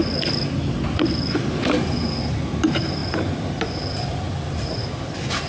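Scattered sharp clicks and knocks, the loudest about one and a half seconds in, over a high-pitched insect chirp repeating in short pulses about once a second.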